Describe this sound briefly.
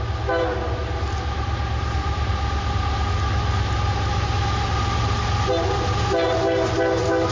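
CSX freight train led by GE AC4400CW diesel locomotives approaching and passing close by, a steady low engine rumble growing louder.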